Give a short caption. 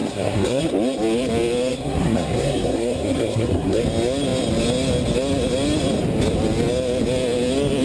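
Yamaha YZ250 single-cylinder two-stroke motocross bike engine, heard from on the bike, revving up and falling off again and again as the rider works the throttle and gears, with wind noise on the microphone.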